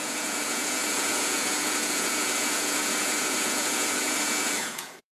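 Blender jug on a kitchen machine motor base running steadily, blending a liquid cake batter of eggs, sugar, dates and oil. The sound cuts off abruptly a little over four and a half seconds in.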